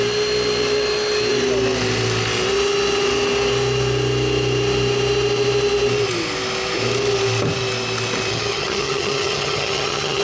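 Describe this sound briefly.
Battery-powered hydraulic rescue cutters cutting through a car's roof pillars and roof.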